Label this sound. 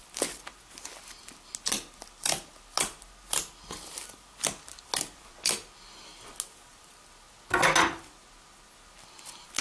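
slime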